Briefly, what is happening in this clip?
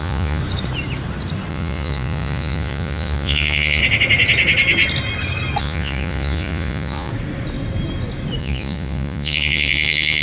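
Insects chirping outdoors: a high, evenly spaced chirp repeating steadily.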